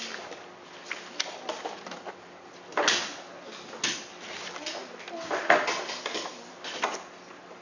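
Scattered rustles, clicks and knocks of people shifting about and handling things close to the microphone, with brief snatches of low talk.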